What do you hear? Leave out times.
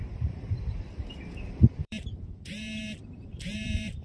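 A sharp click.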